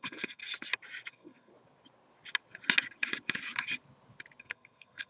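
Scraping and rubbing handling noise as the camera is moved about, in two bursts of a second or so each, followed by a few scattered light clicks.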